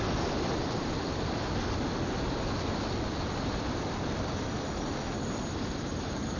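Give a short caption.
Steady rush of air and jet noise heard from a camera riding on a 1/4-scale RC English Electric Lightning with twin JetCat P120 gas turbines in flight.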